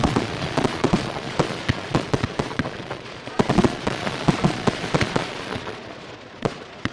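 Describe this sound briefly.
Aerial fireworks display.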